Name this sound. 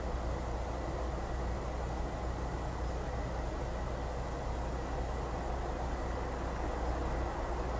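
background noise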